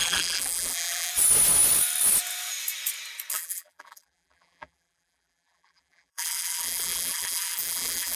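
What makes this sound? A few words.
sander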